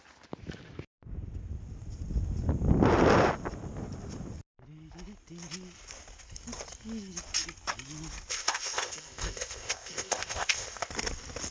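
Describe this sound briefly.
Boots crunching steps into snow and ski-pole tips clicking against snow and rock during a climb on foot, in many irregular clicks.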